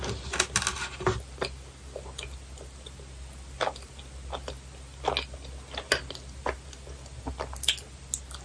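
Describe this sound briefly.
Close-miked eating sounds of soft vanilla ice cream.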